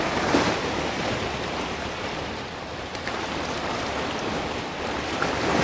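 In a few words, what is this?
sea waves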